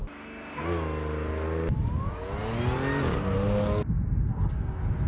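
Audi B8 S4's supercharged 3.0-litre V6 with an aftermarket cold air intake, accelerating with its engine note rising in pitch.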